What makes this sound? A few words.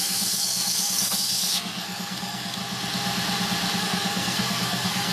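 belt sander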